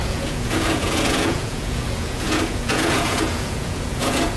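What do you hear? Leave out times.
Razor blade slicing through the excess carpet around the top edge of a ball-polisher platter.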